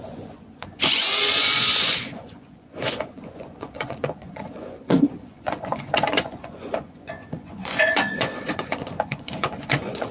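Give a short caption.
Hands working inside an opened laser printer: scattered clicks, taps and light rattles of plastic parts and a screwdriver.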